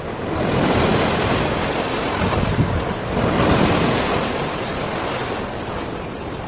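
Sea waves washing and wind buffeting the microphone, a steady noisy rush that swells twice, about a second in and again about three and a half seconds in.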